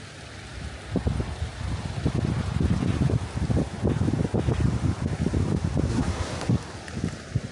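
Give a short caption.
Wind gusting across the microphone.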